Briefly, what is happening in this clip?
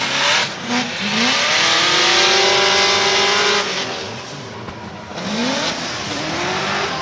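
Drift cars sliding through a corner: engines revved hard, pitch climbing and falling again and again as the drivers work the throttle, over the hiss and screech of tires spinning and sliding.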